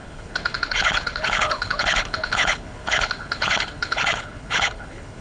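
Footsteps crunching through dry leaf litter on a woodland floor, about two steps a second, with a faint steady high tone underneath.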